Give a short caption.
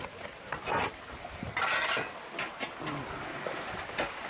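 Rain runoff trickling steadily over mud and loose stones, with several sudden scuffs and rustles of footsteps on the slope and of leaves brushing close by.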